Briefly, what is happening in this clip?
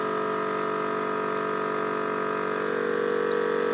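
All In One vacuum pump running with a steady, even hum as it draws wine through a one-micron whole-house cartridge filter.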